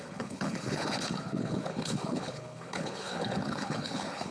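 Skateboard wheels rolling and grinding over the wooden surface of a skate bowl, broken by a few sharp clacks from the board.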